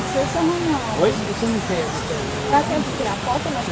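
Indistinct voices talking over a steady rushing noise of a waterfall.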